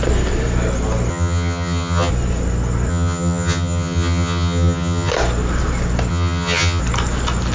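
Hands handling and opening a cardboard trading card box: scattered soft taps and clicks, with two sharper clicks about five and six and a half seconds in.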